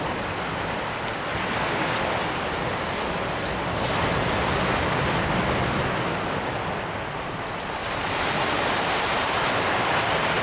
Ponso no Tao, Taiwan - In the beach
sound of the waves, In the beach
Zoom H2n MS +XY